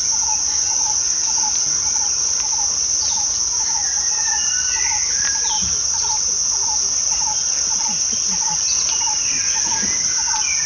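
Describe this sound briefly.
Forest ambience: a steady high-pitched insect drone.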